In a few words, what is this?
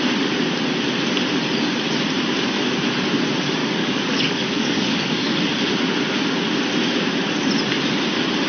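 ambient soundscape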